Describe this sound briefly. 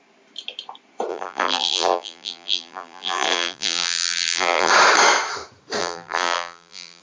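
Plastic parts of an electric pencil sharpener's mechanism being handled, set down on a wooden workbench and fitted together.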